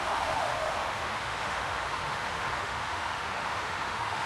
Sound effects > Vehicles
A stereo recording of a busy suburban highway in Northern Virginia - Rt. 66 at rush hour. The mics were about 50m away, though I'd like to get closer. I always found the noise of this highway enchanting.